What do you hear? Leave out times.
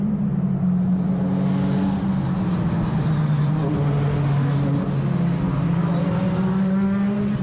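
BTCC touring cars racing past in a continuous stream, their two-litre turbocharged four-cylinder engines overlapping, each note rising and falling through gear changes.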